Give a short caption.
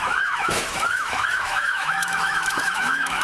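Police car siren wailing in a fast, continuous rising-and-falling yelp, heard from inside a patrol car during a pursuit.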